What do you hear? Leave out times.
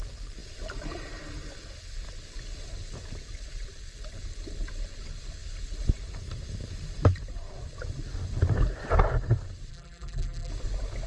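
Muffled underwater sound picked up by an action camera submerged in open water.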